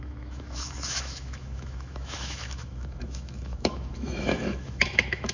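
Workshop room tone: a steady low hum, with a few soft rustles and, in the second half, several light clicks and knocks.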